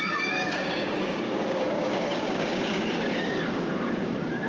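Bolliger & Mabillard hyper coaster train running over its steel track close by, a loud rumble that builds over the first couple of seconds and then holds steady as the train passes overhead.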